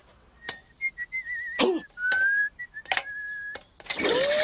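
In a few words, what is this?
whistling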